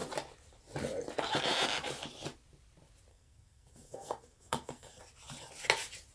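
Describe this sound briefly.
Paper and cardboard packaging of a Google Home Mini box being handled and opened: intermittent rustling and scraping in short bursts.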